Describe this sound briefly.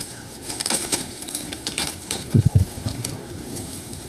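Irregular crackling, rustling and sharp knocks.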